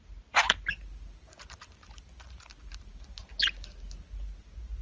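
Budgerigar chattering: a few short, high-pitched chirps in the first second, faint clicking, and a single sweeping squeaky call about three and a half seconds in.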